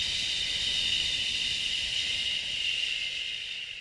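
A woman's long, steady 'shh' exhale, the Taoist healing sound for the liver, trailing off at the end as her breath runs out.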